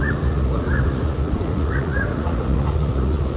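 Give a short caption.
Flock of white domestic waterfowl on a pond giving many short, scattered calls.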